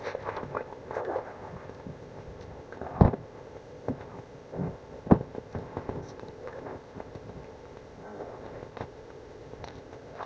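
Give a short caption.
Oars of an inflatable rowboat dipping and splashing in the water, with knocks from the oar shafts.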